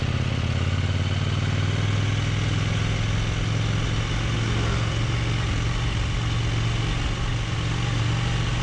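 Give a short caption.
Motorcycle engine running at low speed on light throttle, its pitch rising and falling gently, under a steady hiss.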